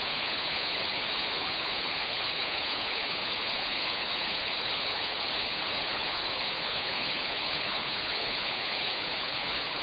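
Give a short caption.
Demodulated upper-sideband hiss from an RTL-SDR receiver (NooElec NESDR) tuned near 145.96 MHz on the 2 m band: steady static cut off sharply above the receiver's filter.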